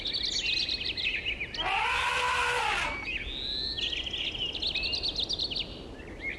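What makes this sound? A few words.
elephant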